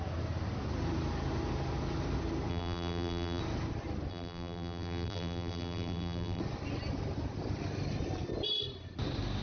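Street traffic: motor scooters and motorbikes running along a narrow lane with a steady low engine rumble, and a short loud honk about a second before the end.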